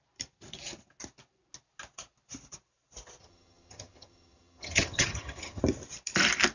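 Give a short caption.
Light metallic clinking and rattling of a metal spoon lure with a treble hook and a metal tool handled on a tabletop while the knot is snugged down.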